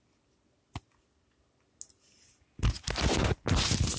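A single click about a second in, then loud, irregular rustling and crunching noises close to the microphone during the last second and a half.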